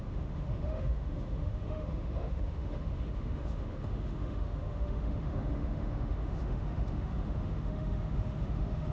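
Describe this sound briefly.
Car cabin noise while driving: a steady, deep rumble of engine and tyres on the road, heard from inside the car.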